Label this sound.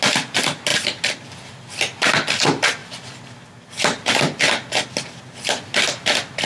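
shuffling cards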